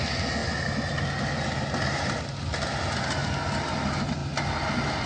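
A 1997 Ford Explorer's engine idling with a steady low hum.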